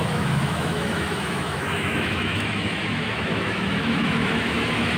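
Steady low mechanical rumble with a hiss, unbroken throughout.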